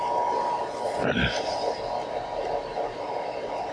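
Steady equipment hum, with one short knock about a second in as the metal microscope stage is pushed into the SEM specimen chamber.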